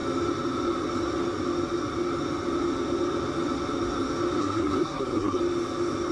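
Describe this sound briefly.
Steady drone of kitchen machinery, a constant hum over an even whooshing roar, unchanging throughout.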